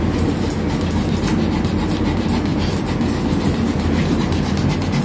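Scratchy strokes of a metal grooming comb drawn through a Pomeranian's clipped coat, over a steady low hum. The sound cuts off abruptly near the end.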